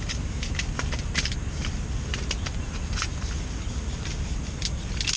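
Folding camp bed being assembled, its legs being pushed onto the frame: a run of small clicks and knocks, with a louder click about three seconds in and the sharpest one about five seconds in, over a steady low rumble.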